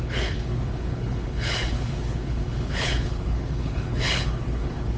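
A woman's faint, quick hissing breaths while she holds an ab crunch, four of them about 1.3 seconds apart, over a low steady hum.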